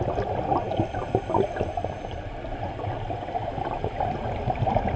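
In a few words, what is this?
scuba bubbles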